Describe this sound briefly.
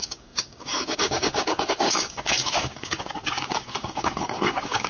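Small cardboard blind boxes and a card being handled and opened by hand: flaps and card rubbing and scraping, packaging rustling, with scattered sharp clicks and taps.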